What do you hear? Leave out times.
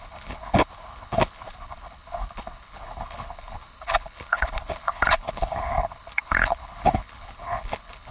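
Muffled underwater gurgling heard through a submerged camera's microphone.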